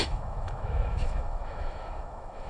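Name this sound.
golf club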